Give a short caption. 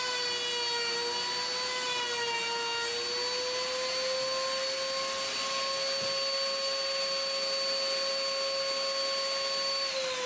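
A router in a router table, with a shop vacuum attached, running together with a steady high whine as a 45° chamfer bit cuts along a board's edge.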